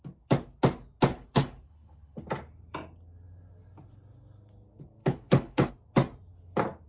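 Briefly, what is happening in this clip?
Small hammer striking the sterling silver ring band, sharp strikes in three quick bursts, knocking the ring's two filed ends together to close the seam flush and tight for soldering.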